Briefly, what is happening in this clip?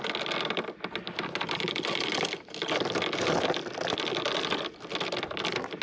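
Small outboard motor running, a dense rattling noise that dips briefly now and then.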